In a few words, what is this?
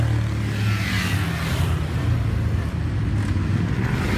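motorcycles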